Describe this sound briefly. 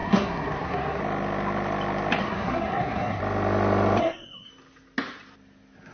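A steady machine hum, crackled over by the plastic wrapper of a biscuit packet being handled.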